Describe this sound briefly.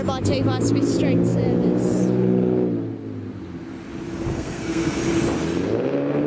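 Melbourne electric trams, a B-class and an E-class, running close past a tram stop.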